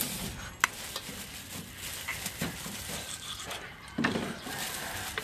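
Cleaver cutting meat on a round wooden chopping block, with a few sharp knocks of the blade on the wood and a heavier chop just after four seconds.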